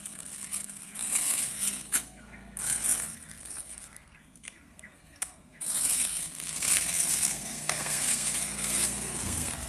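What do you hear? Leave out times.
A white plastic bag and brown paper food wrapping rustling and crinkling in irregular bursts as they are handled, with a few sharp clicks.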